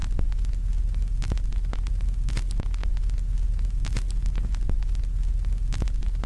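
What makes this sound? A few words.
static noise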